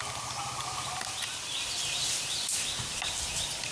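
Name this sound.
ambience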